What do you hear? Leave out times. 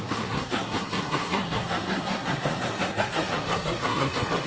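Steam locomotive 97 501 working hard as it pulls away with its train, exhaust chuffing in a steady rhythm.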